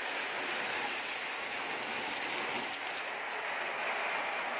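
Fire hose water jet dousing a house fire: a steady rushing hiss of water. The highest part of the hiss drops away about three seconds in.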